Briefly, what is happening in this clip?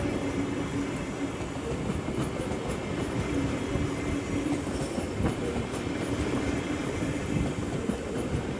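DB class 147 (Bombardier TRAXX AC3) electric locomotive hauling an IC2 double-deck intercity train out of the station past the listener.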